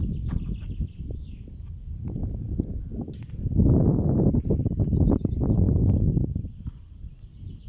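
Wind buffeting the microphone in irregular low rumbles, with a stronger gust from about three and a half to six and a half seconds in.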